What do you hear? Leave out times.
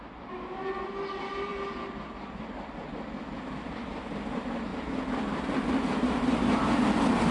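Two LMS Stanier Class 5 'Black Five' 4-6-0 steam locomotives double-heading a passenger train approach.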